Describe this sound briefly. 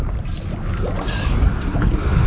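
Steady low rumble of water and wind around a small boat drifting on open sea, with three brief high-pitched chirps spread through it.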